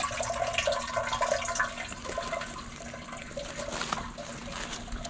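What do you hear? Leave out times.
Water gurgling and trickling as a Zoeller M98 yard sump pump runs and pumps out the low area's collected rainwater.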